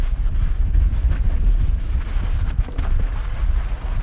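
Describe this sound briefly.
Wind rushing over the microphone of a helmet-mounted camera as a downhill mountain bike descends fast over loose gravel, with a steady low rumble of tyres on dirt and scattered clicks and rattles from stones and the bike.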